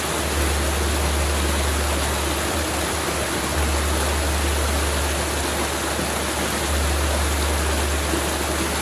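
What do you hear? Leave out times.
Mountain river flowing over rocks, a steady rushing of water.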